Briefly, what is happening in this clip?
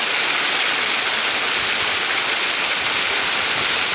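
A steady stream of water falling and splashing into a pool: a constant rushing noise.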